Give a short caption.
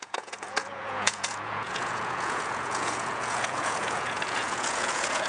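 Skateboard wheels rolling steadily on rough asphalt, broken by several sharp clacks of the board striking the ground.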